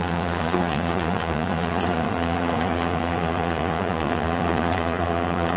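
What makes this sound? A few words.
excavator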